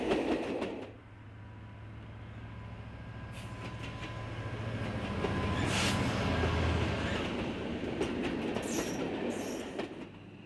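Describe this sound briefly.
Diesel locomotives passing under hard power, a heavy engine rumble with wheels on the rails, swelling and fading in waves.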